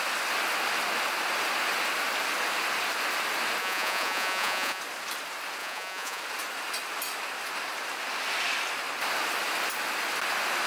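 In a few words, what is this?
rain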